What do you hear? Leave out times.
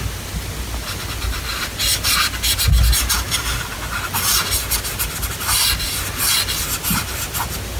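Posca paint marker nib scratching and rubbing across a surfboard in short, irregular strokes as wet paint is blended, with a few light knocks.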